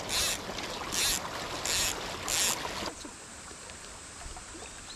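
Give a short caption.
Rushing current of a river running high and muddy after rain, a steady rush of water.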